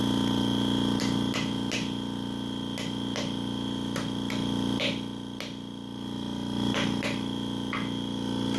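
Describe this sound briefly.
MTI VTC-100PA vacuum spin coater starting suddenly and running with a steady mechanical hum topped by a high whine.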